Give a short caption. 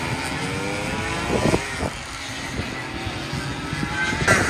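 Racing kart engines revving up and dropping off as a field of karts laps the circuit, the pitch rising and falling through the corners.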